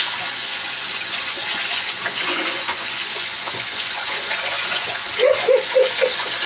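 Water running steadily from a tap during a dog's bath. About five and a half seconds in, a voice makes four quick short sounds in a row.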